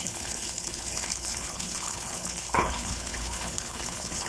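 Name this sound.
frying batter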